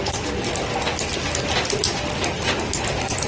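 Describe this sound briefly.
Rain and dripping water: many irregular sharp taps of drops landing close by, over a soft steady patter.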